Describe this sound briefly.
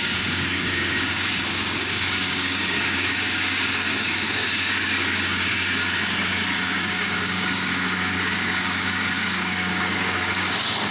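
Kubota B2910 compact tractor's three-cylinder diesel engine running at a steady speed, driving a 60-inch rotary cutter (brush hog) through grass as the tractor mows.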